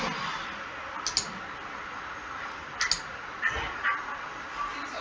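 A few scattered clicks of a computer mouse, in ones and pairs, over a steady low hiss of microphone room noise.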